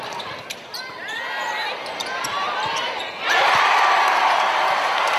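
Indoor basketball game sounds: a ball bouncing on the hardwood court and short sneaker squeaks. About three and a half seconds in comes a sudden, much louder burst of crowd cheering and shouting.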